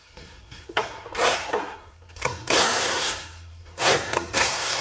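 Cordless power driver spinning bolts out of a lawn tractor engine cover in three bursts, about a second each.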